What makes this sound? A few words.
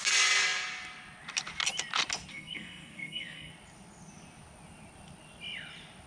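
air rifle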